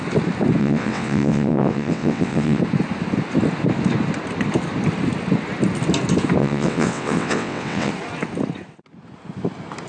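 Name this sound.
surf, skatepark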